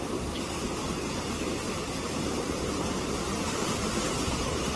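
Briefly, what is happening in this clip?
Ocean surf breaking on a beach: a continuous rush of waves that swells louder now and then as breakers come in.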